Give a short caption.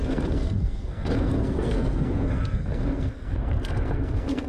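Mountain bike running fast down a dusty, rocky dirt trail: tyres rumbling over the dirt and rocks, with wind buffeting the camera microphone and frequent knocks and rattles from the bike over rough ground.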